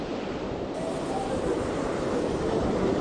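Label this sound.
ocean surf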